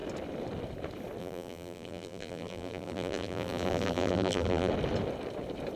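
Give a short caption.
Downhill mountain bike tyres rolling fast over a loose stone trail, a steady crunching rush with the bike rattling.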